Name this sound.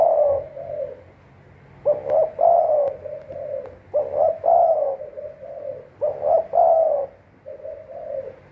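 spotted dove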